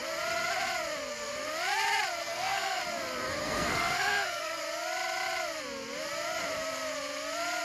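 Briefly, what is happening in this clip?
Lantian 130 FPV racing quadcopter's motors and propellers whining, the pitch rising and falling constantly with throttle changes. Heard through the drone's own onboard camera.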